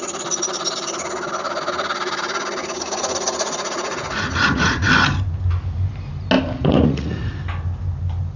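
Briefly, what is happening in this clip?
Extra-coarse stone of a Lansky guided-rod knife sharpener rasping in quick repeated strokes along the reverse side of a fillet knife's edge to raise a burr.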